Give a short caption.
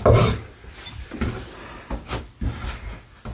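Kitchen knife scraping and knocking on a plastic cutting board in irregular strokes as the skin is cut away from raw fish fillets.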